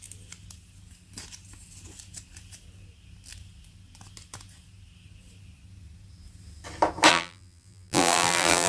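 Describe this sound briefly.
Toy packaging being opened by hand.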